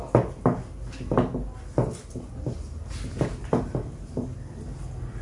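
Irregular short knocks and thumps as a Rottweiler puppy shifts its feet on a raised mesh dog cot with a metal frame while it is rubbed dry with a towel, over a steady low hum.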